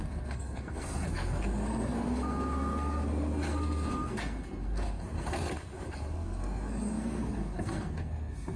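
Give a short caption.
American LaFrance Condor automated side-loader garbage truck working at the curb: its engine revs up and down with a rising and falling whine, and there are scattered clanks and knocks.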